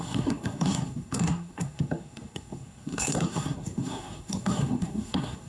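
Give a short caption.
Metal sleeve being pushed and twisted onto the chrome body of an Oras mixer tap.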